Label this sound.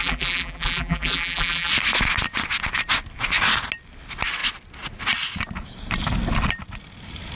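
grass rustling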